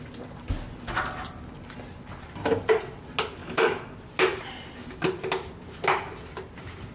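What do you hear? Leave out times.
Scattered knocks and clatter of kitchen items being handled and set down on a counter.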